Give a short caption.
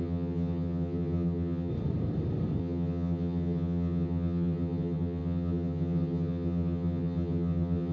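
Steady engine and airflow noise inside the cabin of an Airbus A319-100 airliner on descent toward landing, an even low-pitched rumble that does not change.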